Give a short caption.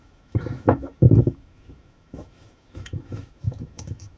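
A crocheted shawl being handled and smoothed flat on a table by hand.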